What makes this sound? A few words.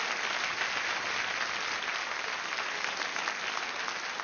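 applause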